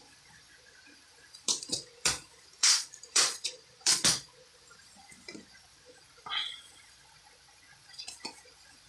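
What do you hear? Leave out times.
Plastic Blu-ray cases being handled.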